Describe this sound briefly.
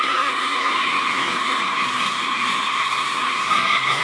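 A car doing a burnout with its tyres squealing continuously while the engine runs at high revs, its pitch shifting up and down with the throttle.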